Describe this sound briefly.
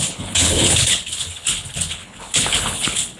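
Two Great Pyrenees dogs play-fighting.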